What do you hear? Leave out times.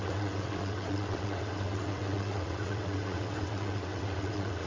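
Late-1980s Hoover Electron 1100 (A3394) front-loading washing machine running mid-cycle, its drum turning steadily through sudsy water. A steady low hum from the machine with water swishing over it, unbroken throughout.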